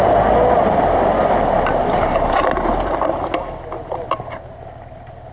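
Mitsubishi L200 pickup's engine running as it churns through deep mud, tyres splashing, fading as it drives away. A few sharp knocks in the middle.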